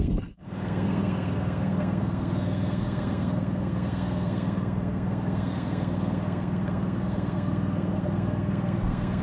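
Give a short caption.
Small outboard motor running steadily at a constant speed, heard from aboard the boat it drives.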